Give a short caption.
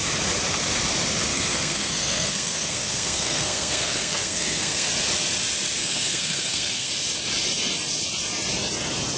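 Miniature railway coaches rolling past close by, wheels running on the rails. After an abrupt cut, a miniature steam locomotive hauls a passenger train past with a steady hiss of steam that grows louder.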